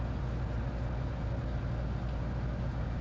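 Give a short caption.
Amphibious excavator's diesel engine running steadily at a low, even hum.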